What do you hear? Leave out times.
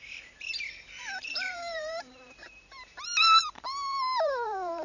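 Puppy whining and whimpering.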